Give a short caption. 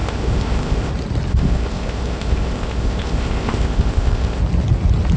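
Steady patter of rain.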